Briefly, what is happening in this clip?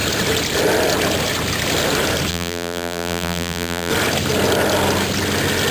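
A thin stream of water trickling and splashing steadily down over mossy rocks in a small hillside cascade.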